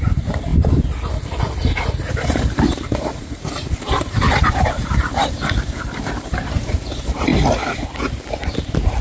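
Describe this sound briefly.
Two large mastiff-type dogs, a Boerboel and a Serbian Defense Dog, chasing and play-wrestling on grass: scuffling, paw thuds and dog vocal sounds.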